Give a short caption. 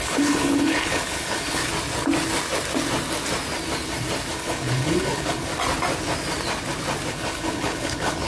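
Wooden spoon stirring chicken and tomatoes in a clay pot, with irregular scrapes and knocks against the pot's sides over a steady sizzle of frying.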